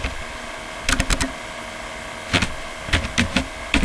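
Computer keyboard keys being typed: a quick run of keystrokes a little after a second in, then a few single strokes spread over the rest.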